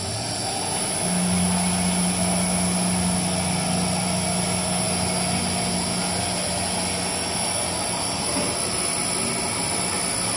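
Stretch wrapping machine's electric drive motors running steadily, a steady low hum with mechanical noise. The hum comes in about half a second in.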